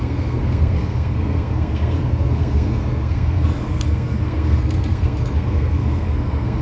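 Steady low rumble of room background noise, with a few faint light taps of paper cut-outs and a squeeze glue bottle being handled about three and a half and four and a half seconds in.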